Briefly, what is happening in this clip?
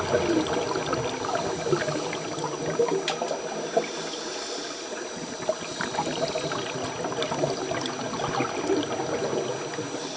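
Scuba regulator breathing heard underwater.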